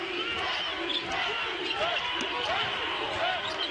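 Live basketball play on a hardwood court: sneakers squeaking in many short chirps and the ball bouncing, over the steady noise of an arena crowd.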